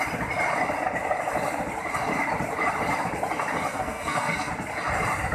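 KAI Argo Dwipangga passenger train's coaches passing close by at speed, with a steady, loud noise of steel wheels running over the rails.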